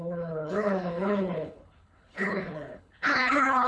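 Small chihuahua–Pomeranian mix dog growling in play, a drawn-out pitched growl that wavers up and down like a dirt bike revving, in three stretches.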